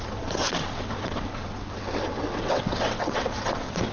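Laces being loosened and pulled through the hooks of a felt-and-leather boot: faint scattered rustles and small clicks.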